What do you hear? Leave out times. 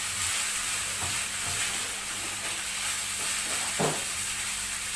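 Stir-fried noodles with bell pepper and onion sizzling in a granite-coated frying pan while a wooden spatula stirs and scrapes them, with a few short knocks of the spatula against the pan.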